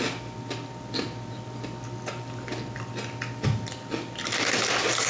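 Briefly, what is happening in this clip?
A person chewing Doritos 3D Crunch puffed corn chips.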